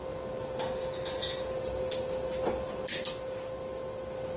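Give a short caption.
Flux-core wire welder laying short tack welds.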